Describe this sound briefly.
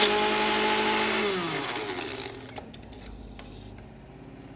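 Sunhouse blender's motor grinding raw pork and carrot with a little water into a fine paste.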